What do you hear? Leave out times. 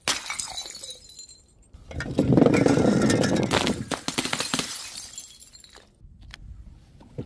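Glass bottles dropped from height and shattering on hard ground, several times over, each loud crash trailing off into pieces of glass clattering and tinkling.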